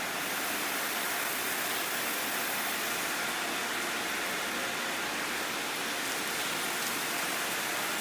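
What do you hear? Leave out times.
Conveyor car wash tunnel running: water spraying and cascading onto a car while the rotating wash brushes turn against it, a loud, steady rush of water noise with a faint machine hum under it.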